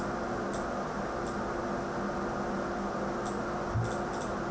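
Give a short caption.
A few short computer-mouse clicks over a steady low hum.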